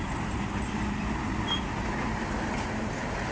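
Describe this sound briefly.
Diesel locomotive 844's engine running in a steady low rumble as it moves slowly, growing louder as it comes closer.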